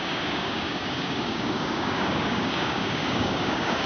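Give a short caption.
Sea surf.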